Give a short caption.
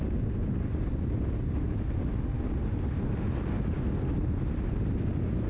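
BMW R 1150 R's flat-twin boxer engine running steadily while riding, mixed with wind rushing over the microphone.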